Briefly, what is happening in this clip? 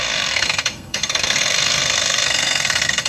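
Floor jack being pumped to lift a car on a 3D-printed TPU jack pad.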